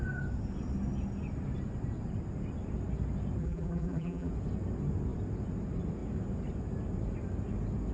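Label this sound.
insect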